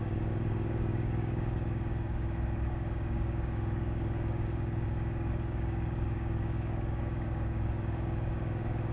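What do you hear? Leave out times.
Triumph Bonneville Bobber's 1200 cc parallel-twin engine running steadily while the motorcycle cruises, its pitch holding nearly even.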